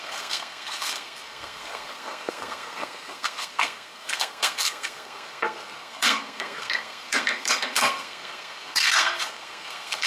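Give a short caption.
Irregular metal clanks and clinks as the steel pin, bracket and bar of a tractor's 174 planter runner mounting are worked loose with hand tools.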